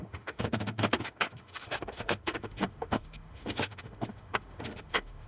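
A hammer knocking a wooden resin-casting mould apart to free the cast epoxy handle blocks: a rapid, irregular run of sharp knocks and wood clatter, several a second.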